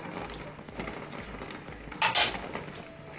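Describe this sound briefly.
Chicken curry being stirred in a metal kadai with a plastic spatula.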